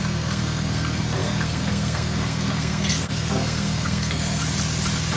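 Sliced mushrooms frying in a skillet on a gas hob: a steady low hum under a faint, even sizzle, with one brief tap about three seconds in.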